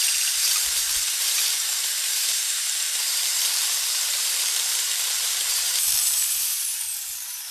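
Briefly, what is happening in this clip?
Table saw blade cutting a square wooden stick into a round dowel as a cordless drill spins the stick through a jig.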